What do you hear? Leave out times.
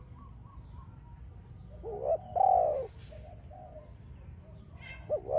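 Spotted dove cooing.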